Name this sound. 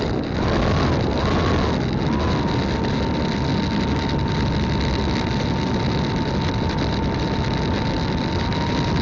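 RC airplane motor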